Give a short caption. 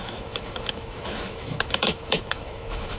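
Scattered sharp plastic clicks and snaps as a carbon fiber trim cover is pried loose from a Tesla Model Y door panel by hand.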